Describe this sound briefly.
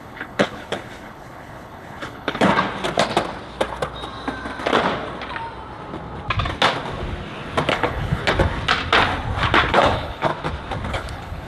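Skateboards on concrete: a string of sharp pops and clacks as boards are popped, flipped and landed, with wheels rolling between them.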